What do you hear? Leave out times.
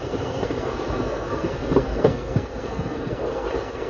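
Two passenger trains crossing at speed, heard from an open coach door: the oncoming train's locomotive and coaches rush past close alongside in a steady roar, with the wheels clicking and clattering over rail joints.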